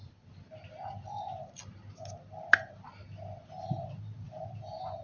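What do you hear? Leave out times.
A dove coos over and over in the background while small clicks of handling sound.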